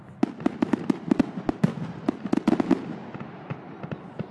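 Fireworks going off in a rapid string of sharp bangs and pops, packed closely for about the first three seconds and then thinning out.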